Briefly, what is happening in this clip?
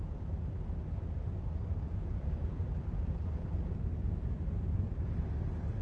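Low, steady rumble of the passing cruise ship's Sulzer 9ZH40/48 diesel engines.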